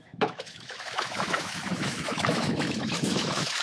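Water splashing as a hooked striped bass thrashes at the surface and is scooped into a landing net. A sharp knock about half a second in.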